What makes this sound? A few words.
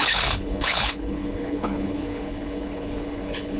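cordless drill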